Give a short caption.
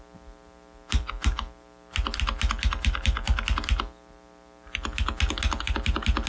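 Typing on an Ortek MCK-84 mechanical keyboard with Alps SKCM Brown tactile switches, a steel plate, an aluminium case and DSA keycaps.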